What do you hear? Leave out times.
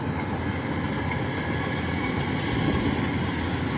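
Rice combine harvester running close by as it cuts rice, a dense steady engine-and-machinery noise.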